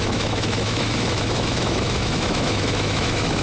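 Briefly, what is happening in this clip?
Quad bike engine running steadily on the move over a dirt track: a constant low hum under an even rush of noise, with no change in pace.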